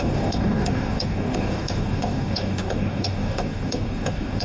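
Car turn-signal indicator ticking steadily, about three clicks a second in an alternating tick-tock, over the low steady hum of the cabin.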